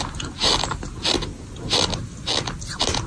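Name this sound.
sand chewing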